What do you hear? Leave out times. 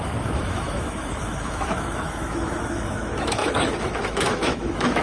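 Caterpillar hydraulic excavator's diesel engine running steadily as the bucket works through brush.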